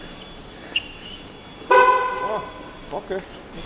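A single short horn toot about two seconds in: a sharp start, then a pitched tone with several overtones that fades out within about a second, with faint voices in the background.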